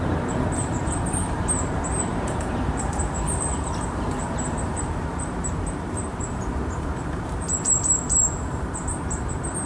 Sound effects > Natural elements and explosions
Birds, Cars, Road Atmos
Recording from a window with birds calling and cars passing by in the distance.